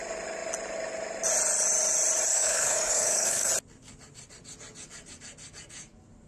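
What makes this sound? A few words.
sanding wheel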